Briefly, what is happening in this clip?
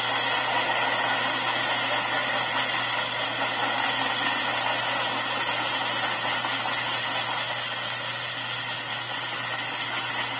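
Freight cars rolling past on steel wheels: a steady rolling rush of wheels on rail with a hissing high edge, swelling and easing slightly as the cars go by.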